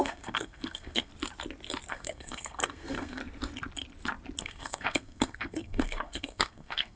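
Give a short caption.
Close-miked biting and chewing of sauce-coated boneless fried chicken, with crisp crunches and many small irregular clicks throughout.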